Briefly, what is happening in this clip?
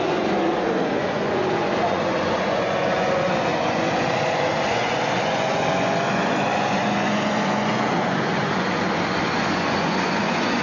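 Heavy Brockway trucks driving past one after another, their engines running loud and steady, with the engine pitch rising and falling as each truck goes by.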